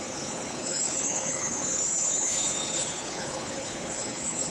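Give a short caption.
Multi-deck roller dryer for plywood veneer sheets running: a steady, dense machine noise with thin high-pitched squeals coming and going, like metal rollers turning in their bearings.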